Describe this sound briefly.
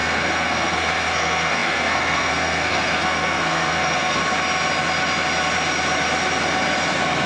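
Ilyushin Il-76TD-90VD cargo jet's four PS-90A turbofans running at taxi power as it taxis and turns, a steady jet whine made of several pitches.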